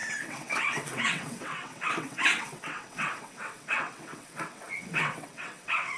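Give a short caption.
A litter of Cavalier King Charles Spaniel puppies crying: many short, high-pitched calls overlapping one another.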